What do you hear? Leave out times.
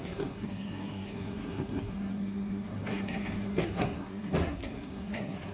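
Mercedes-Benz Econic refuse lorry with a Geesink rear-loader body running with a steady hum as its hydraulic lift tips an 1100-litre wheeled bin into the hopper.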